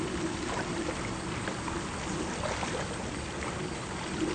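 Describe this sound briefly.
Lake water sloshing and splashing around people's legs as they wade out, with scattered small splashes over a steady outdoor hiss.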